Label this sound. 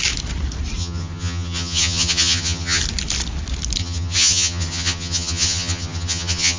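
plastic wrapper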